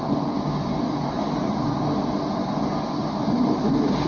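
Steady low room hum with no distinct event.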